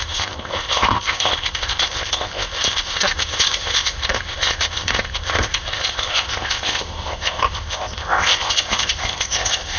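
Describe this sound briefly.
Labrador retriever eating dry kibble from a stainless steel bowl: quick, continuous crunching and chewing, with small clicks of kibble against the metal. A steady low hum runs underneath.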